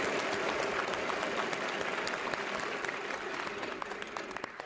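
Studio audience applauding, a steady dense clapping that runs without a break.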